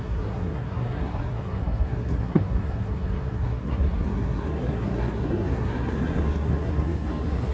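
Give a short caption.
City street traffic.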